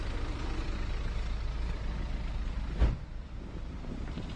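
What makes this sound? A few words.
vehicle engine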